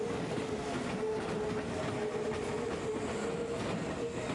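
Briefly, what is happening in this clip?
Tobu electric commuter train running close by, its wheels clattering over the rail joints with a steady whine throughout.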